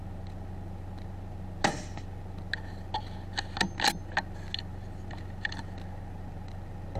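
A single sharp rifle report from a CZ 457 .17 HMR rimfire about one and a half seconds in, then a quick run of metallic clicks over the next three seconds as the bolt is worked to chamber the next round.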